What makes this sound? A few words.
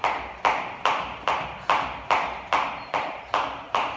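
jump rope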